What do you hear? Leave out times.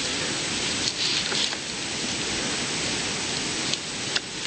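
Steady background hiss, with a few brief rubbing and rustling sounds as hands push rubber fuel lines onto a chainsaw's purge bulb and carburetor.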